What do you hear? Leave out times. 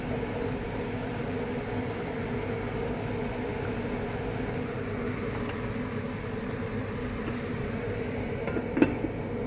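Steady hum with a hiss over it while chicken and vegetables fry in a pan on a gas stove.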